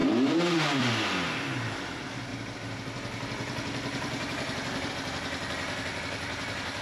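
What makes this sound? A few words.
motorcycle engine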